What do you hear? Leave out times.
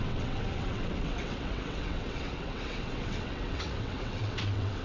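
Cabin ride noise of a MAN Lion's City A21 city bus under way: a steady low engine drone under road noise.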